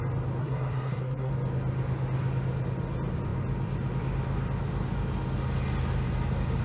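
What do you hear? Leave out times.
Diesel locomotives of a Union Pacific freight train approaching, their engines running with a steady low drone that grows gradually louder as they draw near.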